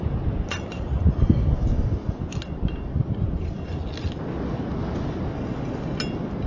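A small metal shovel scooping sand and coals around a cast-iron camp oven, its blade knocking the pot in about five sharp metallic clinks, over a low wind rumble on the microphone.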